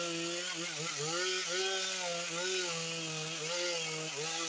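Stihl chainsaw running under load, cutting across a log; the engine note dips and recovers repeatedly as the chain bites into the wood.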